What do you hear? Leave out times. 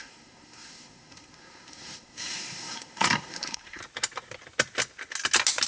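Hard plastic console parts and a metal mounting bracket clicking and rattling as they are handled and pulled apart.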